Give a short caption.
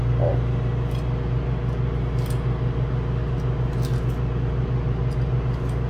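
Knife cutting the rib bones away from a namorado fish fillet on a cutting board, with scattered light clicks and scrapes. Under it runs a steady low electrical hum, the loudest thing heard.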